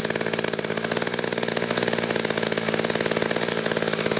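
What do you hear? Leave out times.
DLA 56 single-cylinder two-stroke gasoline model-aircraft engine running steadily on a test stand, turning a wooden propeller and exhausting through a can muffler.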